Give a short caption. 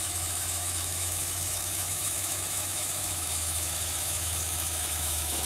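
Meade LXD 750 German equatorial mount's drive motors slewing the telescope to a GoTo target: a steady whir with a low hum, over the steady whine of the power inverter that runs its 18-volt supply.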